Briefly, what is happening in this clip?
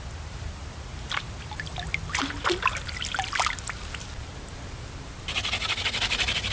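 About five heavy knocks in quick succession.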